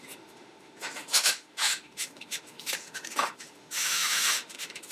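Rattan reed rustling and scraping in short bursts as flat reed lashing is drawn through and tightened around a basket rim, with longer drawn hisses in the second half.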